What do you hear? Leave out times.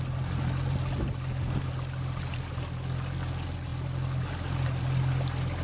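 Water rushing and trickling along a moving boat's hull over a steady low engine drone.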